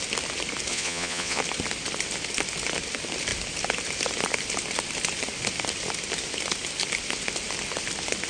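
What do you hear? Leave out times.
Steady rain: an even hiss with many sharp ticks of individual drops, heaviest in the high range.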